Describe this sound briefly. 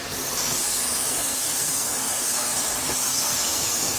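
Automatic high frequency welding machine for shoe bags running.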